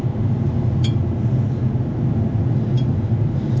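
A steady, loud, low mechanical hum, with two faint light clicks about a second in and near three seconds in.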